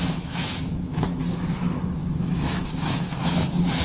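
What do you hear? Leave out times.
Handfuls of baking soda mixed with sprinkles squeezed and crumbled between the fingers: a fast run of soft crunches, with powder sifting back onto the pile.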